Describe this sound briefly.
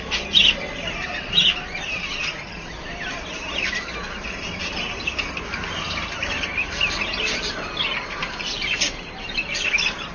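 Show budgerigars chattering: a continuous run of warbling chirps with scattered sharp squawks.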